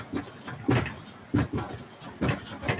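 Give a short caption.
Dry-erase marker writing on a whiteboard: a faint string of short, irregular strokes as the words are written out.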